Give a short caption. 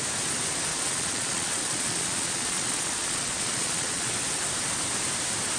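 Small waterfall on a rocky stream pouring over boulders into a pool: a steady, even rush of falling water.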